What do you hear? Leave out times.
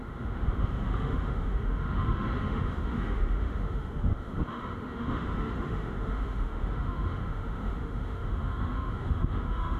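Wind buffeting the microphone of a camera carried by a kitesurfer riding across choppy water: a steady low rumble with a thin steady whine above it.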